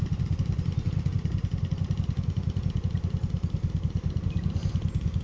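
Vespa scooter's single-cylinder engine running steadily with an even pulsing beat while it is ridden slowly.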